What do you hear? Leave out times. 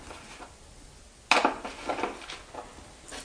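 Small clicks and scrapes of a 2 mm hex key turning screws out of a foam RC jet's hatch, with a few light taps as the loosened screws are picked out.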